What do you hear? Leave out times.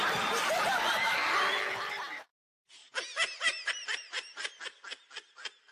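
Laughter dropped in as a comedy effect: a short snickering laugh.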